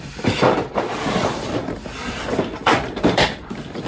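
A cardboard board-game box and its pieces being handled and packed away: rustling and scuffing, with two sharp knocks about three seconds in, half a second apart.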